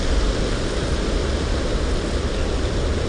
wind above the quarry - through tree crowns, spoken words - ”pokopališče zapuščenih kamnov”